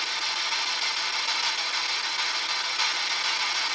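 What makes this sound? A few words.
hiss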